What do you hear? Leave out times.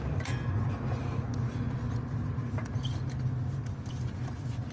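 Sharp metal clinks of a socket and extension working a new spark plug tight in a Chevy 4.3-litre V6.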